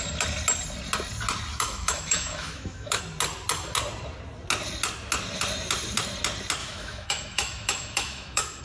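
Ratchet wrench clicking in short runs of sharp clicks, a few a second, with brief pauses, as fasteners are worked loose during removal of a GM V8 high-pressure fuel pump.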